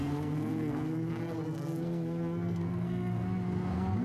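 Several folkrace cars' engines running at high revs together on a dirt track, their overlapping engine notes held steady while one climbs slowly in pitch near the end, over the hiss of tyres on loose gravel.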